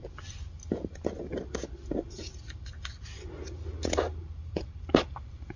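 Soft rustling and crinkling of paper and fabric craft scraps being picked up and laid on a cutting mat, with scattered light clicks and taps; a sharper click about five seconds in.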